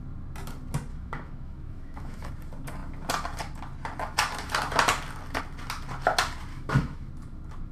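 A run of light clicks, taps and rustles from trading cards, plastic card holders and card boxes being handled on a counter, busiest in the middle and latter part.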